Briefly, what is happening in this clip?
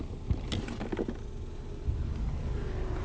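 Rummaging through a cardboard box of discarded items.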